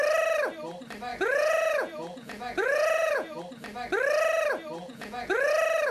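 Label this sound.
human voice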